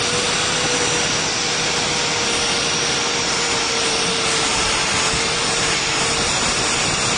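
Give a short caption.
Handheld gas torch burning with a steady rushing hiss while heating brass plates to solder brass bosses onto them.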